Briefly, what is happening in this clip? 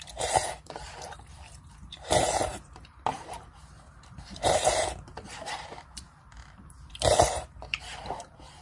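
Mouth sounds of drinking spicy ramen broth straight from the cup.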